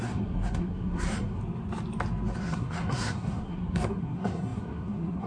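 Cheesecloth rustling and rubbing against a woven bamboo sticky-rice basket as hands push and adjust the cloth lining, in short irregular scratchy strokes. A steady low hum runs underneath.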